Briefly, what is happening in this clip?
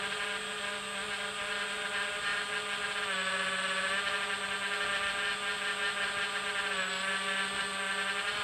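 Electric motors and propellers of a small FPV drone, heard through its own onboard camera: a steady whine whose pitch shifts slightly a few times.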